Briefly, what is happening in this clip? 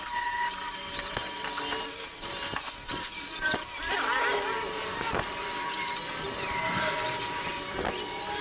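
Cut pieces of hollow square steel tubing knocking and clinking as they are handled and set down on a concrete floor, with scattered sharp metal knocks.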